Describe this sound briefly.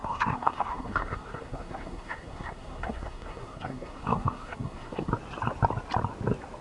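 A pig eating mushy apples, chewing and smacking with its mouth open in a rapid run of short wet smacks and crunches.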